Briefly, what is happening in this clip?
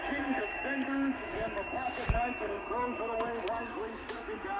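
1926 Freshman Masterpiece tube radio playing a spoken broadcast through a 1920s loudspeaker, its tube filaments running on AA batteries: a thin, narrow-band voice talking without a break, over a faint steady high tone.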